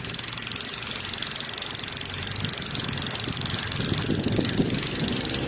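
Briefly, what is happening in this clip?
Road traffic on a busy road: cars going by one after another, their engines and tyres making a steady rumble that swells as each passes.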